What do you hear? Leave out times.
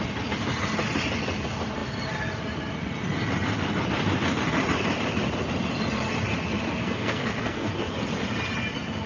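Double-stack container freight cars rolling steadily past on the rails, a continuous heavy rumble of wheels on track.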